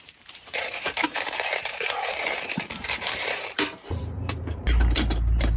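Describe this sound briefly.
Hand coffee grinder being cranked.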